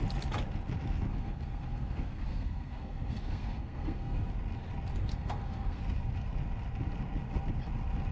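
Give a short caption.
Steady low rumble of wind and road vibration on a bicycle-mounted action camera's microphone as a road bike climbs on rough asphalt, with a faint steady hum and a few short clicks.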